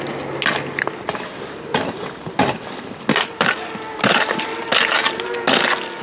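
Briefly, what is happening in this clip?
Long-handled hoe chopping into dry, stony soil and twigs.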